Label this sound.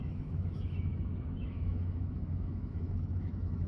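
golf shot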